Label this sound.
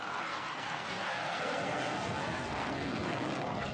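jet engine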